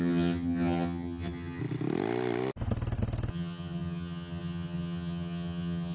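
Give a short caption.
YCF150 pit bike's four-stroke single-cylinder engine, fitted with a Nibbi 24mm carburetor, revving up and down as it is ridden hard.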